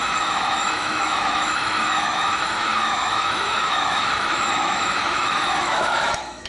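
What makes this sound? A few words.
heat gun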